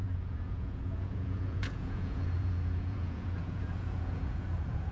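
Steady low rumble of city street traffic, with one brief sharp hiss about two seconds in.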